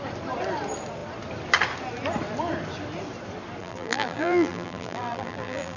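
Softball bat striking the ball about two seconds in, one sharp crack with a brief ring, amid players' voices and calls. Another sharp click comes about four seconds in, followed by a loud shout.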